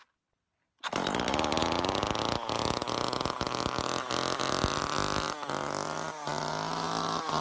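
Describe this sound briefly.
Old Remington two-stroke chainsaw being cold-started after four or five years unrun.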